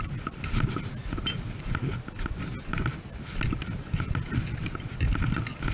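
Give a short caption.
Footsteps of a walker on a dirt forest trail.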